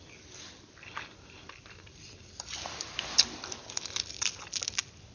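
Crisp crunching and chewing from biting into a seaweed-wrapped kimchi rice ball, faint, with a cluster of sharp crackles in the second half.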